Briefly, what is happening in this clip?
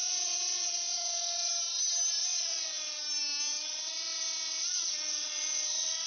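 Milwaukee Fuel cordless angle grinder with a cutting disc slicing through a water heater's steel shell.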